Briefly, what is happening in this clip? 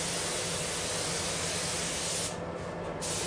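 Compressed-air paint spray gun hissing as it sprays a body panel, switching on and off several times as the trigger is pulled and released.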